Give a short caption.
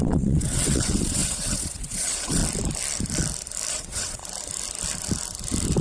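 Spinning reel being cranked on a lure retrieve, its gears and bail clicking steadily. A few dull thumps come through.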